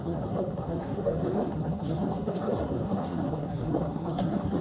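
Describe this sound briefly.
Methane from a lab gas jet bubbling through soapy water in a tub: a steady bubbling with many small pops as the foam builds.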